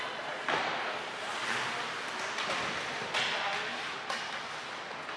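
Ice hockey play in a rink arena: a steady hiss of skates on the ice with several sharp knocks of puck and sticks, the loudest about half a second in, echoing in the hall. Spectators talk quietly underneath.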